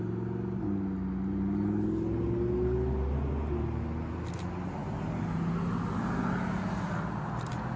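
A car's engine accelerating through the gears: its note climbs, drops sharply at an upshift about half a second in, climbs again, and shifts once more about three and a half seconds in, then runs on at a steadier pitch.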